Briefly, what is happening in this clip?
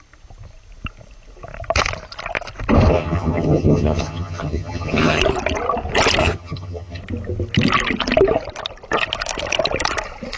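Underwater gurgling and sloshing, with sharp knocks and clicks, as a speared yellowfin tuna is fought on the line.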